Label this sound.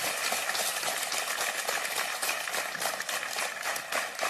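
applause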